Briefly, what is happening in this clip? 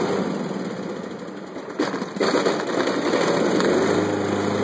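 Craftsman LT1500 lawn tractor engine running as the mower blades are dropped and engaged.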